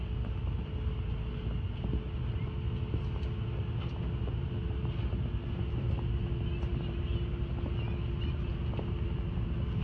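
NSB El 18 electric locomotive standing at the platform with its equipment running: a steady low rumble and hum with a faint whining tone, mixed with wind on the microphone.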